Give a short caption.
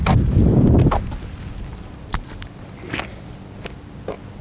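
Handling noise picked up by the camera on an FPV quadcopter as the drone is carried and set down in the grass.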